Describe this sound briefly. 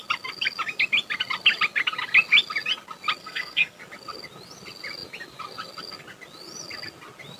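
Olive-winged bulbuls calling to lure a wild bird to a caged decoy.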